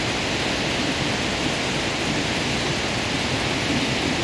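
Steady rain and rough surf breaking on the shore, blending into one continuous wash of noise.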